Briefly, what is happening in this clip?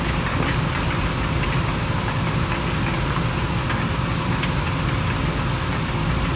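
Heavy rain falling steadily, with many small ticks of drops striking close by.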